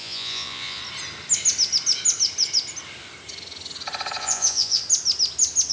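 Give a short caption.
Birds calling in bushland: several runs of quick, high descending chirps, with buzzier trills between them, over a faint background hiss.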